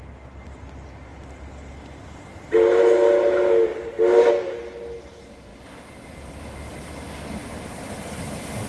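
Steam locomotive 5917's whistle sounds a long blast followed by a short one, a loud chord of several tones, as the engine approaches. Afterwards the rumble of the oncoming train grows steadily louder.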